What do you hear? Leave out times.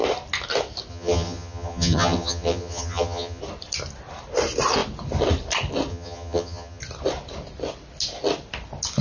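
A person biting and chewing food.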